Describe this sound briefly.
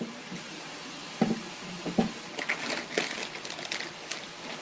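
A few light knocks.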